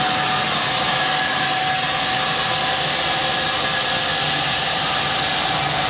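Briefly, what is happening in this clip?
Sawmill saw running and cutting through a log.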